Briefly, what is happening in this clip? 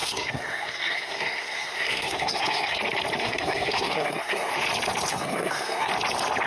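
Steam wand of a De'Longhi espresso machine frothing milk in a stainless steel pitcher.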